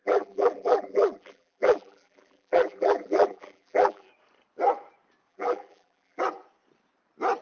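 A dog barking repeatedly: two quick runs of three or four barks, then single barks slowing to about one a second.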